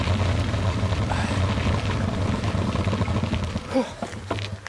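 Vehicle engine running with a steady low hum while rolling along a gravel road. It dies down about four seconds in as the vehicle stops, followed by a couple of sharp clicks.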